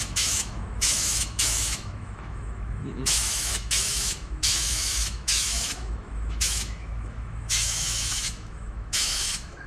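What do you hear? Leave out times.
Clear gloss varnish being sprayed onto engine sheet-metal parts: short hissing spray bursts, one after another with brief gaps.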